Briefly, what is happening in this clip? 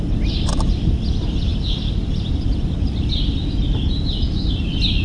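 Birds chirping and twittering continuously over a low wind rumble on the microphone.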